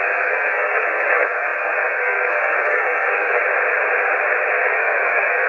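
CB radio receiver on the 11-metre band giving out a steady, even hiss of band noise through its speaker, thin and narrow in tone, with no voice coming through.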